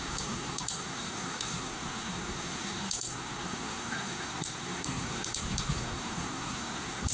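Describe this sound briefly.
Relay modules on an Arduino-driven relay board clicking as they switch, triggered by a photoelectric sensor: about fifteen sharp clicks at irregular intervals, some in quick pairs, over a low steady hum.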